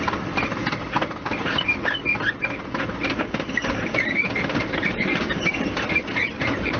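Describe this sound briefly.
Choshi Electric Railway 3000-series electric train running along the track, heard from the cab.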